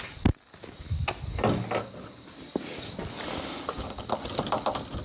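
A sharp knock about half a second in, then scattered light taps and knocks as a level and shims are handled against a garage door panel being levelled. Insects keep up a steady high buzz throughout.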